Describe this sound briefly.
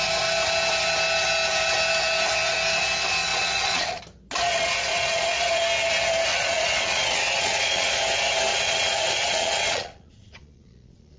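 Priest Tools power-lift motor turning the PM-727V mill's Z-axis lead screw, moving the headstock with a steady electric whine.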